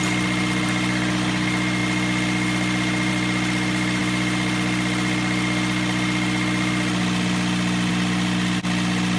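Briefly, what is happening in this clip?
Farm tractor's diesel engine idling steadily with the front-end loader attached.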